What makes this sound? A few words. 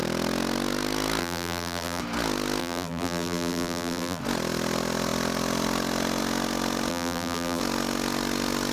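motorcycle engine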